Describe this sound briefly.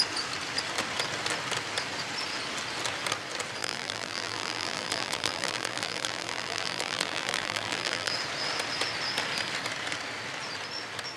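HO-scale model freight cars rolling past on their track.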